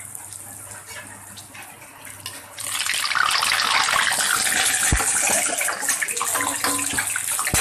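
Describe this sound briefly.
Banana-batter fritters deep-frying in hot oil in a wok.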